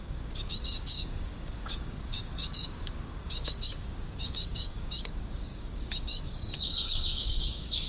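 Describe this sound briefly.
Songbird singing: bursts of rapid, high chirps and short trills, repeated throughout with a few denser trilled phrases.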